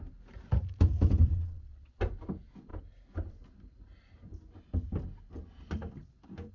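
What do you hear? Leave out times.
Irregular knocks and thuds of a painted engine-well plug being pushed and worked into place in a small sailboat's outboard engine well, around the outboard's lower unit, with two heavier clusters of knocks.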